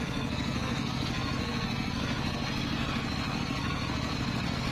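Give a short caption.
Engine-driven, belt-driven circular sawmill ripping a long waru (sea hibiscus) timber: the big blade cuts steadily under load over the engine running beneath it, without a break.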